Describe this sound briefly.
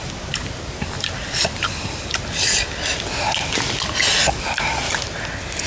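A person eating boiled snails close up.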